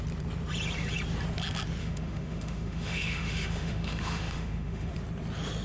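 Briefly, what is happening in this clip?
Fishing boat's engine running with a steady low drone, with occasional scrapes and clicks from a spinning reel being wound.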